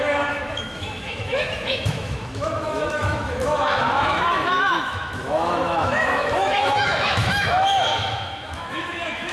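Floorball play in a sports hall: players calling and shouting to one another over the taps and clacks of plastic sticks and the hollow plastic ball on the court, with the hall's echo.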